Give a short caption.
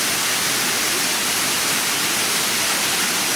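Steady rush of falling water from Shiraito Falls, where many thin cascades of spring water pour from between the lava layers down a mossy lava cliff, along with the streams running over lava rock below them.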